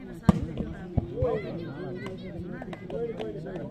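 A volleyball struck hard by a player's hand, a single sharp smack about half a second in, followed by a lighter thump just after a second in, amid players' shouts.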